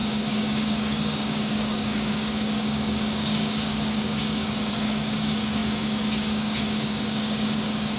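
Shower running: water spraying steadily from the showerhead and splashing on a person inside a small glass-door shower stall, with a steady low hum underneath.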